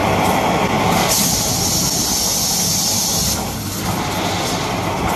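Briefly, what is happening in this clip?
Tissue-paper roll converting and packing machinery running: a loud, steady, dense mechanical clatter and hum.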